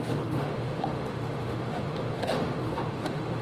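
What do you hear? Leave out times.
Dog chewing a rawhide strip: irregular soft crunches and clicks of teeth on the hide.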